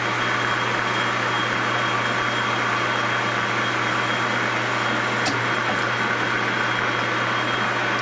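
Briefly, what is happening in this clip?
Metal lathe running with a steady motor drone while drilling and turning aluminum bar stock.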